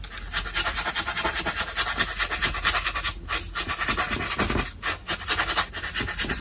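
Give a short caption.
Paintbrush working thin oil paint on the palette and canvas panel in quick, short strokes.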